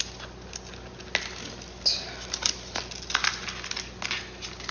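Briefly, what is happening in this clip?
Light crinkling and rustling of a small clear plastic bag and a paper jewellery card being handled, with scattered small clicks and taps.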